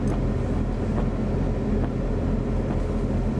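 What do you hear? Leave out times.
A vehicle engine running steadily at one unchanging pitch, under a loud rushing of blizzard wind.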